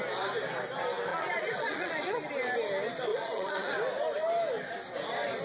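Several people talking and chattering over one another.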